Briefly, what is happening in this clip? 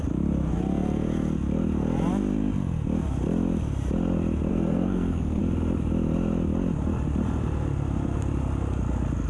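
Yamaha dirt bike engine running hard while being ridden, its revs rising and falling as the rider works the throttle, heard close up from a camera mounted on the bike.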